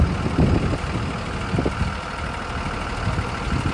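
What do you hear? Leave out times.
School bus engine running as the bus pulls up and idles at the stop.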